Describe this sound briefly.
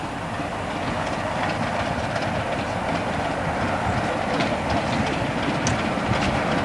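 Class 25 diesel locomotive running light engine, its Sulzer six-cylinder diesel engine growing steadily louder as it approaches and passes close by.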